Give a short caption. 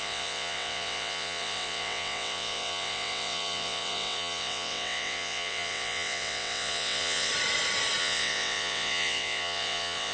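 Small pink handheld hair dryer running steadily, a rushing blow with a whine.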